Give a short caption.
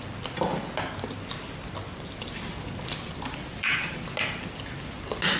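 Metal fork and spoon clinking and scraping on ceramic plates while scooping soft food, with chewing in between: a string of short, separate sharp clicks, about eight in all.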